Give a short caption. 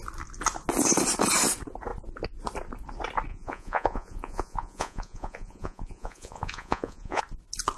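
Close-miked eating of a raw green guava.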